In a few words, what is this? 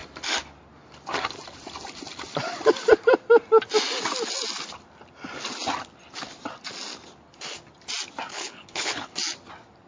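hose spray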